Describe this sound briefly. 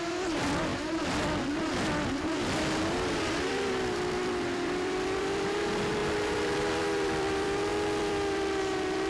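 Homemade quadcopter's Sunnysky 2204 2300 kV brushless motors spinning Gemfan 6045 props, a loud, steady multi-tone whine heard from the onboard camera.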